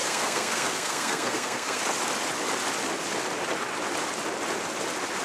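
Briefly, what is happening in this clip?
Steady rush and splash of water from a dragon boat crew's paddles, mixed with wind on the microphone. The noise swells and eases several times, with a faint low hum beneath at times.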